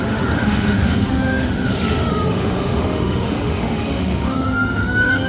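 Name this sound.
siren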